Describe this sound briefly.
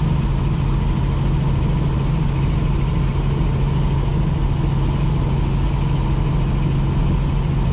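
Helicopter in flight: a steady, unchanging drone of engine and rotor, with a strong low hum and a fainter, higher steady whine.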